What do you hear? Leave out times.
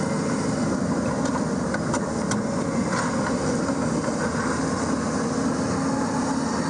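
John Deere 160C LC tracked excavator running steadily, its diesel engine and hydraulics working as it grapples and swings logs, with a few light knocks of wood.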